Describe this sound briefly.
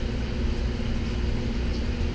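Aquarium filter and pump equipment running, a steady low hum.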